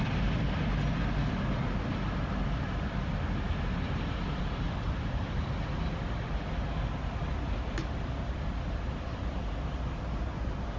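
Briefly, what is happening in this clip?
ČD Class 754 'Goggle' diesel locomotive running light, its low engine rumble fading gradually as it draws away.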